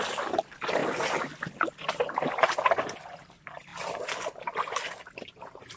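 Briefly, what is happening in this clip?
Footsteps splashing and sloshing through shallow stream water, in uneven bursts with short pauses.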